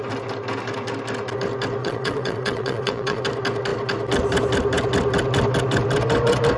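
Home embroidery machine stitching out a letter: a steady motor hum under a rapid, even clatter of the needle, growing louder about halfway through.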